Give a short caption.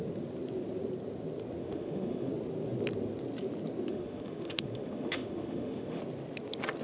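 Hiker's footsteps on loose rock and gravel: scattered sharp clicks of stones over a steady low rush.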